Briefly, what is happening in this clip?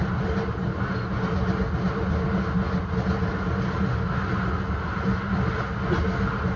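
A San Joaquin passenger train heard from on board.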